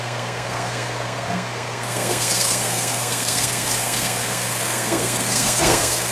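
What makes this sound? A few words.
faucet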